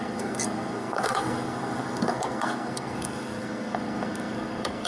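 Cleco pliers and a spring-loaded Cleco sheet-metal fastener clicking and clinking as the fastener is fitted into a freshly drilled rivet hole, in small clusters of sharp clicks about one, two and four and a half seconds in.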